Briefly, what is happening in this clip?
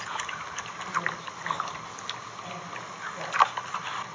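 Newborn Boxer puppy crying: four high, wavering squeals.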